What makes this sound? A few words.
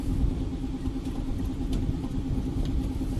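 air compressor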